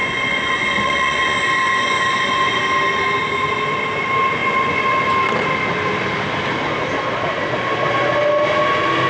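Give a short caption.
LNER Azuma train running along the station platform: the rumble of its wheels and carriages, with a steady high whine running through it.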